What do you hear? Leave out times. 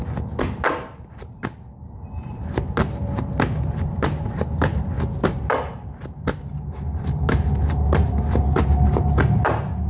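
A deck of tarot cards being shuffled and handled on a table, giving an irregular run of sharp clicks and snaps.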